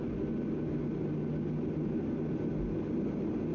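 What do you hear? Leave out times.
Steady cabin drone inside a Boeing 737-800 taxiing, from its CFM56-7B turbofans running at low power.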